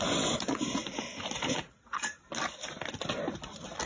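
Black bear's claws scraping and gripping tree bark as it climbs down the trunk: a dense run of scratching with sharp clicks, a short pause about two seconds in, then more scratching.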